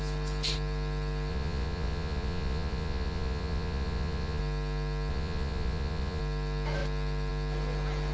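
Steady electrical mains hum: a low buzz with a ladder of fainter tones above it, unchanging throughout.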